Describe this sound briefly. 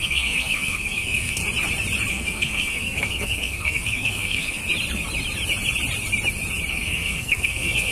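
A large flock of eight-day-old broiler chicks peeping continuously, a dense, unbroken chorus of high chirps.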